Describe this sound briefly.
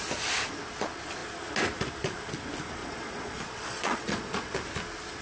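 Scattered light clicks and taps of a spoon and fork against a metal pan and a floured wooden board.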